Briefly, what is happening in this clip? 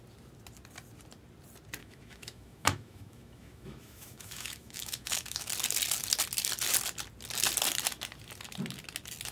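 Foil wrapper of a 2023 Topps Chrome trading-card pack crinkling and tearing as it is opened by hand.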